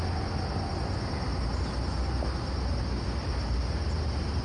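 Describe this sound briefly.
Steady low outdoor rumble.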